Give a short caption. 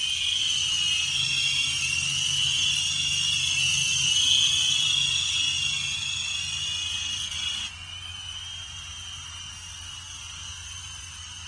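Draganflyer X-Pro quad-rotor electric RC helicopter's motors and rotors whining steadily in flight, with a high whine that wavers in pitch as the throttle shifts.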